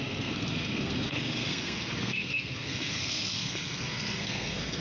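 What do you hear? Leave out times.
Metal scoop stirring and scraping hot sand and black chickpeas around a large iron wok as they roast, a continuous gritty scraping with a few sharp clinks of metal on the pan, over a steady low hum.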